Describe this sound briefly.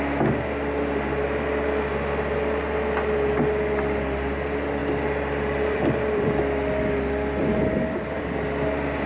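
Skid-steer loader running steadily.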